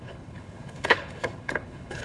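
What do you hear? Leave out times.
Scissors making a few short, irregular snips through scrapbook paper, with light paper rustling.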